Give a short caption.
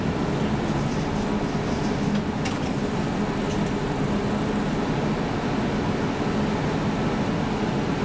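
City route bus driving, heard from inside the cabin: steady engine and road noise.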